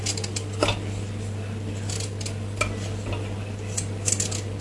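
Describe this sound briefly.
A knife cutting raw carrot into chunks in the hand, the pieces dropping into a small non-stick pot: many short, sharp clicks spread out irregularly. A steady low hum runs underneath.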